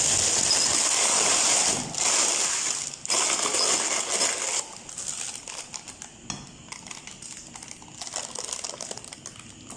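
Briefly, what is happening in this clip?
Electric hand mixer beating buttercream in a bowl.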